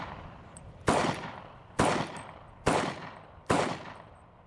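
Five shots from a .40 S&W handgun, fired at a steady pace about a second apart, each with a fading echo.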